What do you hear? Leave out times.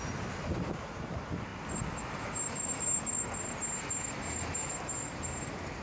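Road traffic on a bridge.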